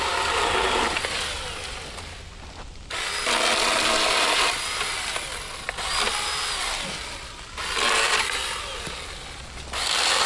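Seesii battery-powered mini cordless chainsaw running in short bursts of a second or two, each spinning up and winding down, as it cuts through dry brush-pile branches.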